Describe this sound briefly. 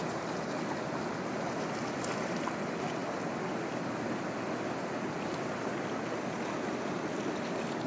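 Steady rush of river water running over rocks and a low weir, with faint light splashes now and then from a dog wading in the shallows.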